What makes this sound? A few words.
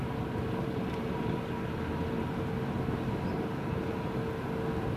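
diesel engine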